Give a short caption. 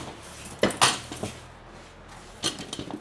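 Plastic wrap and cardboard rustling, with a dozen or so separate sharp clacks and knocks of hard plastic parts being handled: the white plastic wheeled feet of an oil-filled radiator heater being unpacked and handled.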